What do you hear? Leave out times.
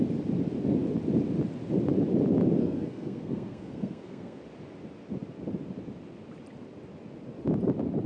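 Sea surf washing on a beach, with gusts of wind buffeting the microphone.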